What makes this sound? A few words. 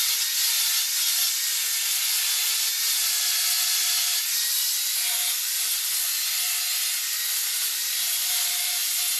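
angle grinder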